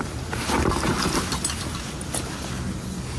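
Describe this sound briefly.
Handling of a canvas gear bag, with a zip and fabric rustling, and a few sharp metallic clinks as a stainless steel hip flask is taken out and turned in the hands. A low steady hum runs underneath.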